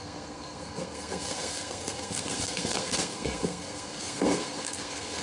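A knife sawing and scraping at a plastic packing strap and tape on a cardboard box, a run of rough strokes, then one sharp snap a little over four seconds in as the strap gives.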